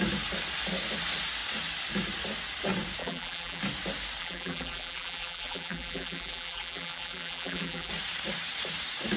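Diced tomatoes, peppers and onion sizzling in a wok as they sauté, with a steady hiss. A wooden spatula stirs and scrapes through them in repeated irregular strokes.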